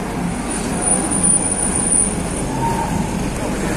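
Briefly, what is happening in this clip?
Street background of traffic and faint voices of passers-by.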